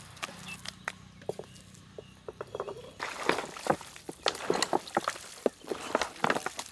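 Hands kneading and mixing raw mutton pieces coated in spice and nut paste: a run of short wet squelches and clicks, sparse at first and much busier from about two and a half seconds in.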